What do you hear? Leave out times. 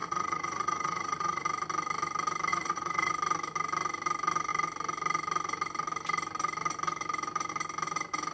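Wiz-z-z-er friction-wound spinning top whirring on a hard surface with a steady tone.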